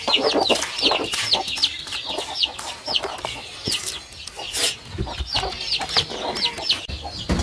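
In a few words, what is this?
mortar and pestle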